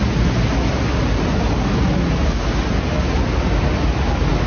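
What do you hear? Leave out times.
Steady, even rushing noise with a low hum underneath: supermarket background din picked up by a handheld phone.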